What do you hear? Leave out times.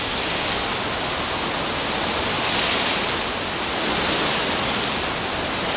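Wind rustling through the leaves of the trees, swelling and fading in several gusts, with a few faint high chirps.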